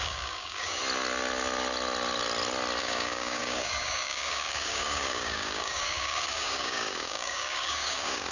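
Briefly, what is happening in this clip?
Corded Bosch rotary hammer drilling an anchor hole into very hard concrete at the foot of a gazebo post, running steadily with its pitch wavering up and down as it works.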